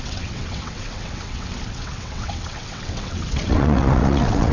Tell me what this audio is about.
Soundscapes > Nature
Thunderstorm, Provence, France. 2
Recording of a thunderstorm in rural Provence, France in april 2025. The is second of three perspectives. In this one there is less focus on raindrops. Recorded on 29th April 2025. Recorded using Sennheiser MKH 8040s in ORTF arrangement.
nature, thunderstorm, thunder, rain, field-recording